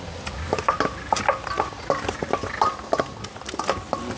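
Kitchen utensils clicking and knocking against dishes: a run of quick, irregular taps, several a second, some with a short metallic ring, as filling is worked and spooned out.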